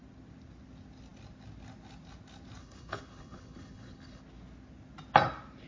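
Chef's knife sawing through a cooked beef tri-tip roast in a run of quick, faint strokes, with a light knock on the wooden cutting board partway through. Near the end the knife is set down on the board with a single loud clack.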